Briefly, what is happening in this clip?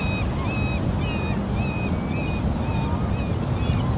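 Birds calling: many short, arched calls repeating quickly, over a steady low background rumble.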